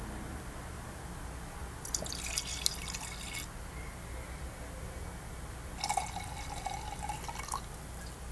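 Wine poured from a glass bottle into a wine glass, faintly, twice: one pour of about a second and a half, then another of about two seconds whose pitch rises near the end as the glass fills.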